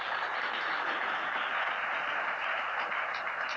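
Audience applauding, a steady clapping of many hands.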